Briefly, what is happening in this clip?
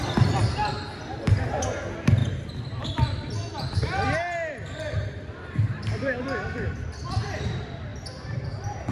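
Indoor basketball play on a hardwood court: sneakers squeaking sharply and the ball bouncing, with players' and spectators' voices echoing in the gym.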